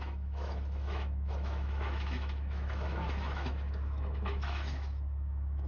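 Steel tie-down chains clanking and rattling as they are fed link over link into a trailer's chain box, a run of jangling metal clatter that dies down to a few light clicks near the end. A steady low hum runs underneath.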